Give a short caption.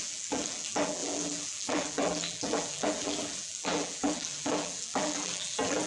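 Garlic, urad dal and chana dal sizzling in hot oil in a nonstick frying pan, with a wooden spatula stirring and scraping against the pan in quick, irregular strokes.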